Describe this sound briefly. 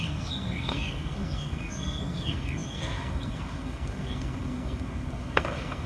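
Open-air background.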